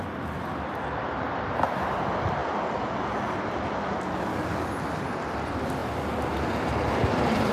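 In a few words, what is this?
lorry engine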